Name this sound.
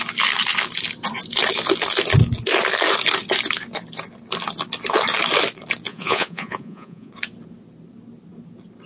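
foil wrapper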